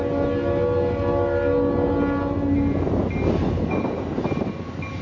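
Locomotive horn sounding one long chord that cuts off about three seconds in, over the noise of a train rolling past; after it, short high tones repeat at an even pace, a little under two a second.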